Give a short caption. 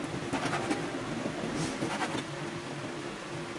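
Kitchen knife slicing raw pork tenderloin on a wooden cutting board: soft scraping of the blade through the meat, with a few sharp taps as it meets the board.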